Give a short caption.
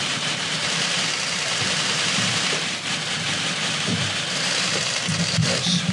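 Press-room ambience.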